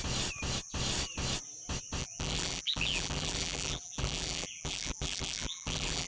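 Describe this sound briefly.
A miniature metal shovel scraping and scooping sand in short, choppy strokes.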